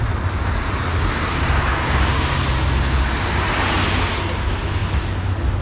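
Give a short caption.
A car driving on a rain-wet street: a steady low hum of engine and road noise, with two swells of tyre hiss from the wet road surface.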